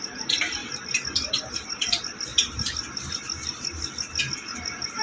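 Light scattered clicks and taps from dough balls being rolled by hand and set down on a glass plate, under a faint, steady, high-pitched chirp that pulses about five times a second.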